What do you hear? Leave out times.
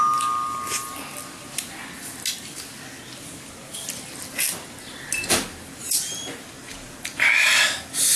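Eating by hand at a stainless steel plate.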